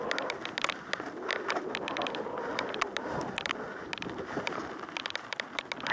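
Mountain bike rolling fast down a dirt forest trail: tyres rumbling over the ground with frequent irregular clicks and rattles from the bike jolting over roots and bumps.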